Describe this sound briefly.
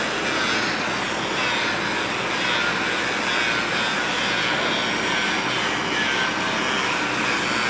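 Electric angle grinder running continuously under load, its disc grinding the edge of a stone slab.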